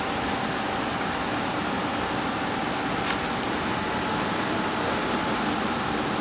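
Commercial kitchen ventilation running: a steady, loud whooshing rush of air with a faint constant whine over it. There is a single light click about three seconds in.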